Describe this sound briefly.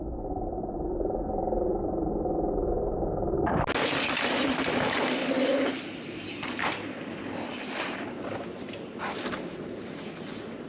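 Mountain bike tyres on a loose dirt trail: a muffled stretch.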